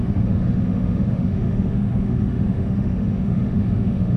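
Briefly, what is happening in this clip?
Steady low rumble of background machinery, even and unchanging.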